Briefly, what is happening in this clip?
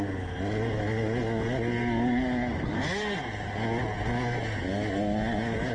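Two-stroke dirt bike engine heard from the rider's position, revving up and falling back over and over as the throttle is worked along the track.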